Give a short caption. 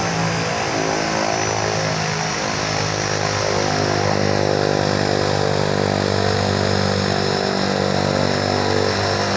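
Air Tractor turboprop aircraft taxiing past at close range: a steady propeller and engine drone with a high turbine whine above it.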